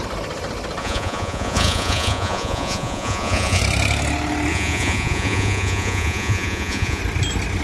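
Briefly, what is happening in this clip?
JCB 3DX backhoe loader's diesel engine working as it digs and loads soil, with a few sharp knocks of the bucket and falling earth.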